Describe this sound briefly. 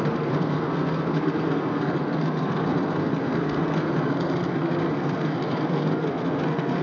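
Cabin noise of an airliner in flight.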